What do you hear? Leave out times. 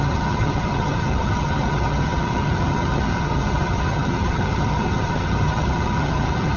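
Steady low rumble of an idling vehicle, heard from inside the stopped car, with no change throughout.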